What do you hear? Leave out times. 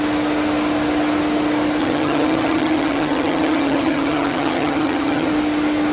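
Vacuum cleaner running steadily while vacuuming carpet: a constant hum over an even rushing hiss.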